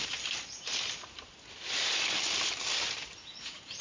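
Rustling and crunching of dry plant material being handled, swelling about two seconds in and fading near the end, after a sharp knock at the start.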